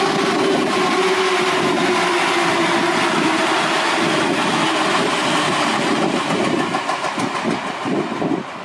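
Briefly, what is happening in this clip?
Seibu 4000-series electric train passing close by.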